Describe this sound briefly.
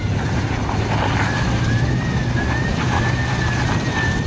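Hummer off-road trucks' engines running and revving as they climb a dirt trail, with wind and tyre noise.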